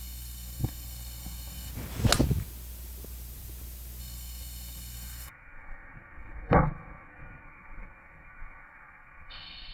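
An 8-iron swung through and striking a golf ball off turf: a short swish ending in a sharp click about two seconds in. A second, louder strike follows a few seconds later.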